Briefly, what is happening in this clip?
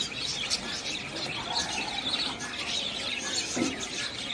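Small birds chirping in the background.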